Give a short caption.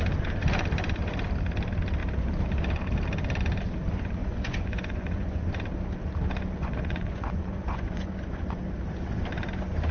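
Cabin noise of an Embraer ERJ145 rolling along the runway after touchdown: a steady low rumble from its twin Rolls-Royce AE 3007 turbofans and the airframe that gradually eases as the jet slows. Scattered light rattles and clicks from the cabin sound over it.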